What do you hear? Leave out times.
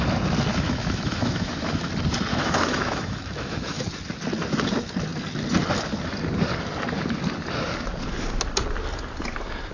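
Mountain bike riding fast downhill on a dirt trail: knobby tyres rolling and crunching over dirt and roots, with the chain and frame rattling over bumps.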